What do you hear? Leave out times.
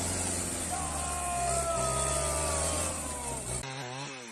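An off-road pickup's engine running steadily.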